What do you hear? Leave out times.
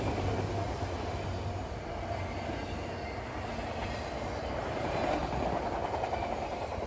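Freight train of autorack cars rolling past at close range: a steady rumble of steel wheels on the rails with rhythmic clicking over rail joints.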